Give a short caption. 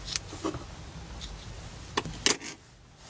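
Small scissors snipping through loose gauze mesh a few times, each a short sharp click.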